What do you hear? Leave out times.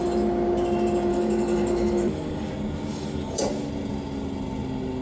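Table saw running steadily.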